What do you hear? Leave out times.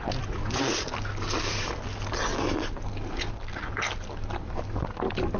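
Close-miked eating sounds: biting into, tearing and chewing a large sesame-glazed braised meat on the bone, in short irregular wet smacks and crackles over a low steady hum.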